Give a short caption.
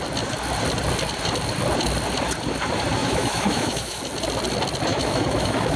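Wind rushing and buffeting over a bicycle-mounted camera's microphone as a road bike rides at race speed in a pack, with rolling tyre and road noise underneath.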